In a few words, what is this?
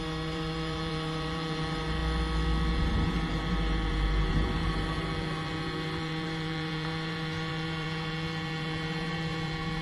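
dishwasher motor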